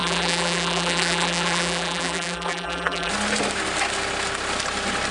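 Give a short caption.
Backhoe loader's diesel engine running steadily as its concrete mixer bucket discharges wet concrete into a concrete skip, the engine note shifting a little in pitch.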